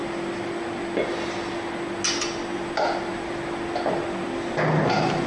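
A handful of separate clinks and knocks from kitchen utensils: a wire whisk and a plastic sieve against a stainless steel mixing bowl of batter, the loudest a little over four seconds in. A steady low hum runs underneath.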